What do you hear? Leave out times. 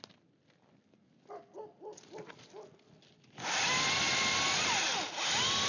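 Makita cordless battery chainsaw.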